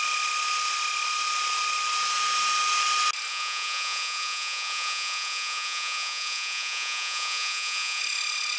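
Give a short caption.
CNC milling spindle running with a small end mill cutting an aluminum plate: a steady whine with cutting noise.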